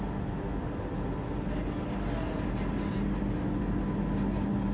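Steady low hum and rumble of a large cruise ship's machinery while it manoeuvres slowly alongside a pier, growing slightly louder toward the end.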